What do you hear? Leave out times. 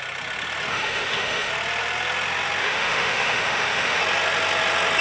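Kubota L4708 tractor's diesel engine running steadily under load while pulling a disc plough through the soil.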